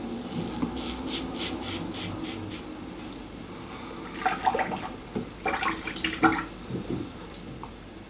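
A Gillette Tech safety razor with a sharp Gillette 7 O'Clock blade scraping through lathered stubble in short strokes, about three a second, gliding without tugging. Around the middle, a few seconds of louder water splashing and knocking.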